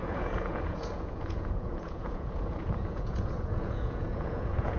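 Riding noise from a fat tire bike on a trail: a steady low rumble of tyres rolling over the ground, with scattered small clicks and rattles.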